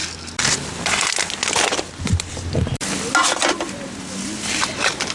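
Small camping items being handled: rustling and light clatter as they are pulled from a fabric gear pouch, then a matchbox and folding knife set down on a wooden plate with soft knocks.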